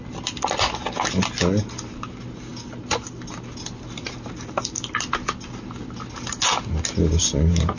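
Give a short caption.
Plastic food-kit packaging crinkling and crackling in irregular bursts as it is handled and pulled open.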